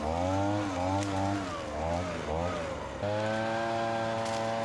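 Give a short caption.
Small two-stroke engine of a handheld garden power tool running and working.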